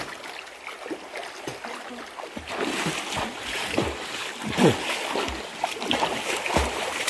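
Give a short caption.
A person swimming in a shallow pool.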